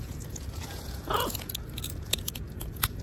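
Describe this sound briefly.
Macaws' beaks cracking and crunching walnut and almond pieces: scattered sharp clicks and crunches.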